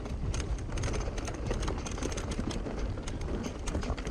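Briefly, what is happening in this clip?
Mountain bike ridden fast down a rough dirt trail, heard from the bike's own rider: tyres rolling over the dirt while the bike rattles with many sharp clicks and knocks over a constant low rumble.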